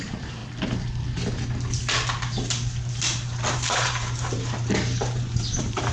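A litter of one-month-old Belgian Malinois puppies eating from metal bowls: scattered sharp clicks and clinks of the bowls and feeding, over a steady low hum.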